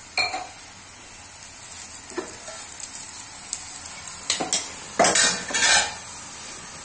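Paratha sizzling faintly on a hot tawa while a steel spoon scrapes and taps against it, with a few sharp clinks of steel utensils, the loudest about five to six seconds in.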